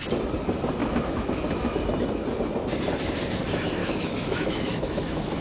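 A train running along the track at speed: a steady, loud rumble and rattle of the wheels on the rails, brightening about five seconds in.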